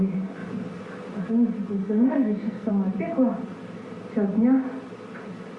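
A woman's voice speaking indistinctly in short phrases, played through the room's speakers from a projected video.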